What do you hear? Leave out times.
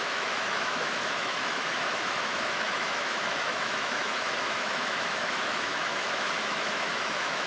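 Shallow river water running steadily over stones in a riffle.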